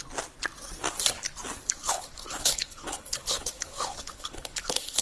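Watermelon rind being torn off by hand, cracking and crunching in a rapid, irregular series of crisp snaps.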